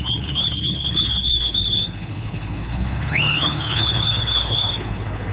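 A high, shrill whistle sounds twice. Each time it rises quickly in pitch, holds for a second or two with a slight waver, then cuts off. A steady low rumble of idling vehicles runs underneath.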